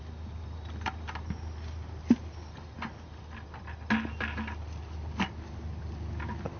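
Hand-picking grapes: irregular clicks, snips and rustles as clusters are cut from the vines and dropped into plastic buckets, with a sharp click about two seconds in and a flurry of rustling around five seconds, over a low steady hum.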